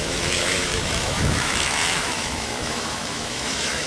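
Several motocross bike engines revving hard as the pack races through a corner, the pitch rising and falling, loudest about one and a half seconds in.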